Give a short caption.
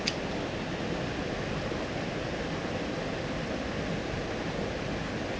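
Steady rush of flowing stream water.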